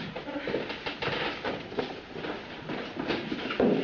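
Footsteps on a hard floor, about two steps a second, with a light clatter between them.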